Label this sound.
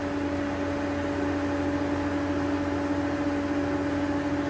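hammer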